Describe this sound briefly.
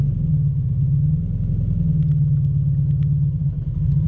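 Rewaco trike engine running at low revs, its low note wavering up and down with the throttle.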